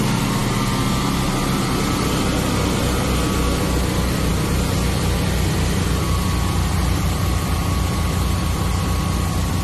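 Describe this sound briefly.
Twin engines of an engine-driven high-pressure drain jetter running together, driving the pumps to build pressure.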